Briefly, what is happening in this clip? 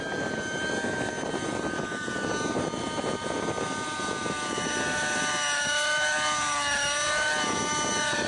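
Align T-Rex 600 Nitro radio-controlled helicopter in aerobatic flight: its nitro glow engine and rotors whine steadily, the pitch swooping up and down again and again as the engine loads and unloads through the manoeuvres.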